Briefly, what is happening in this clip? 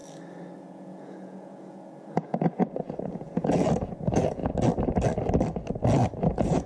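Socket ratchet clicking in quick, repeated strokes as a bolt is run in on a motorcycle.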